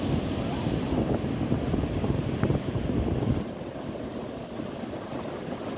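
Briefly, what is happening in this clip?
Gulf surf breaking and washing onto a sandy beach, a steady hiss of waves.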